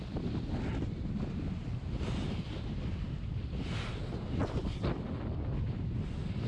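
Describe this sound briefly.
Strong wind rumbling and buffeting an action camera's microphone while a kiteboard rides through surf, with the hiss of whitewater and several sharper splashes of spray.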